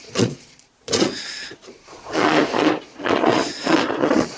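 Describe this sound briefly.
A man breathing hard and grunting in uneven bursts while straining at heavy work.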